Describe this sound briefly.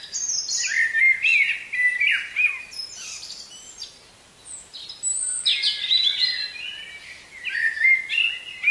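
Songbirds singing.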